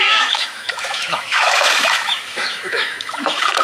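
Water splashing and sloshing irregularly as fishermen wade chest-deep beside a boat, working a net, with a sharp splash near the end. A wavering high-pitched animal call fades out in the first half second.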